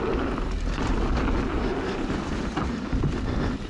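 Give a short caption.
Mountain bike riding down a muddy, wet trail: a continuous rumble of tyres and wind on the microphone, with scattered knocks and rattles from the bike over rough ground.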